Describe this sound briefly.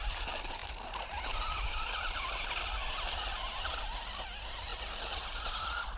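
Toy RC rock crawler's small electric motor whirring as its tyres scrabble and crunch over loose dirt and stones while it climbs a mound.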